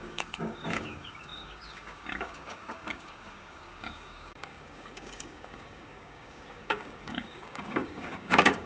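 Captive wild boar grunting in short, scattered sounds, the loudest cluster near the end.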